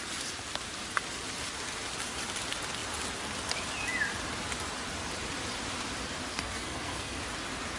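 Steady rain falling on forest leaves: an even hiss with scattered faint drop ticks, and a brief high chirp about halfway through.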